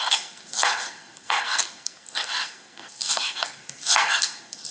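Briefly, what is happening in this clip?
Kitchen knife cutting raw chicken on a wooden cutting board.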